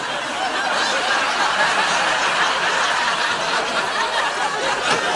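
Studio audience laughing steadily in a continuous wash of laughter, in response to a comic reveal on stage.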